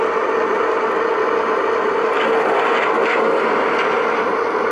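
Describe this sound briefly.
Lionel O gauge Santa Fe streamlined passenger cars rolling past on three-rail track: a steady running rumble of metal wheels on rail, with a few light clicks here and there.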